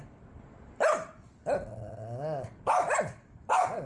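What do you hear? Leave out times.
Small Shih Tzu dogs barking in quick runs of sharp, high yaps, broken by a few short growls.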